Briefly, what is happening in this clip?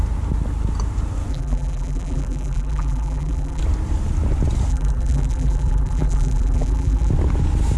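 Steady low rumble throughout.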